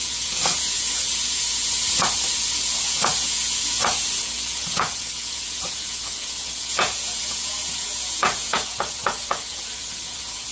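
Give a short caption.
Knife slicing an onion on a cutting board: irregular sharp taps of the blade striking the board.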